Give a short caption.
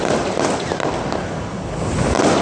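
Aerial fireworks display.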